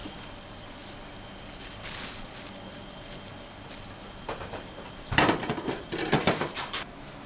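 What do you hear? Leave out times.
Kitchen clatter: utensils, pans and containers being handled in a few separate bursts.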